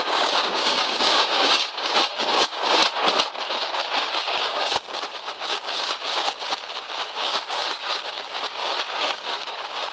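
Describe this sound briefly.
Nashik dhol troupe drumming: many large double-headed dhols beaten together in a fast, dense, unbroken rhythm.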